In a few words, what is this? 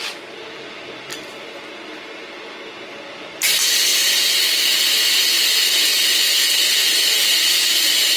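TIG welder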